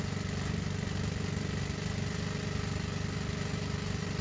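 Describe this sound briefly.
Excavator-mounted hydraulic rock drill hammering steadily into rock.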